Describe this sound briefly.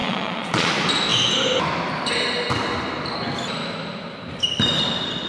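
Volleyballs being struck in a reverberant sports hall during a serve-reception drill: about four sharp slaps of the ball, with short high squeaks of sneakers on the court floor and players' voices in the background.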